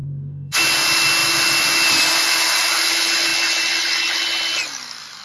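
Cordless drill boring into a softwood beam: it starts suddenly about half a second in and runs at a steady speed with a whine and cutting noise for about four seconds, then the motor is released and winds down.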